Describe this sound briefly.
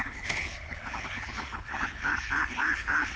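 A flock of domestic ducks quacking in rapid, overlapping runs, in loud bouts with quieter stretches between.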